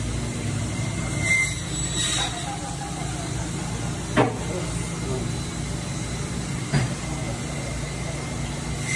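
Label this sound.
machinery hum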